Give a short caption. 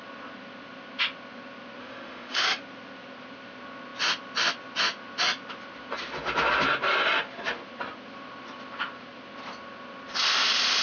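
MIG welding on steel.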